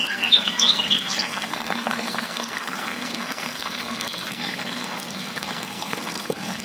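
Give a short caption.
Chicken wings deep-frying in hot oil in a cast-iron kazan.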